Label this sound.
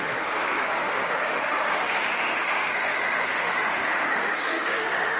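applause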